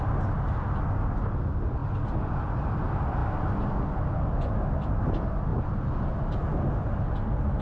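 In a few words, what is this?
bus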